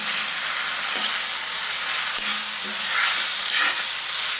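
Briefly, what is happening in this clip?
Chicken pieces sizzling as they fry in oil in an aluminium kadai, with a metal spatula scraping and clicking against the pan as they are stirred.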